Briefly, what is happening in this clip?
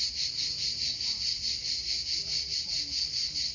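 Cicadas singing in the trees.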